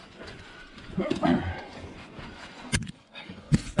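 Muffled voices and scuffing, with two sharp knocks, one about three seconds in and another near the end.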